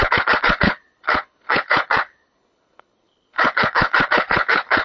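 Airsoft electric gun firing strings of rapid shots, about six or seven a second: a run of about nine, a single shot, three more, then a longer run of about twelve near the end. Each shot is a sharp crack from the gearbox and spring.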